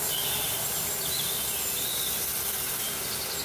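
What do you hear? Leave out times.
Hot water, tinted with kesari food colour, poured in a steady stream from a steel pan onto ghee-roasted sago pearls in a hot kadai, hissing as it lands.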